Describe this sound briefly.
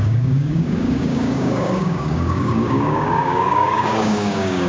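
Performance cars accelerating hard past one after another.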